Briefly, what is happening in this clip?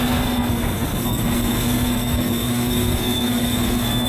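Multirotor drone's electric motors and propellers running in flight, heard from the aircraft itself: a steady hum with a thin, slightly wavering high whine over a rush of air.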